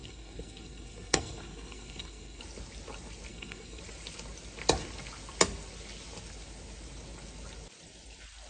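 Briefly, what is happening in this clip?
Falafel deep-frying in hot oil, a faint steady sizzle, with a few light clicks of a metal slotted spoon against the pan.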